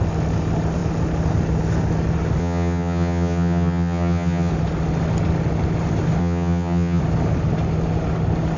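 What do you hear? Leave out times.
A sailboat's auxiliary engine running steadily under motor, a constant low hum, with water washing along the hull and wind on the microphone.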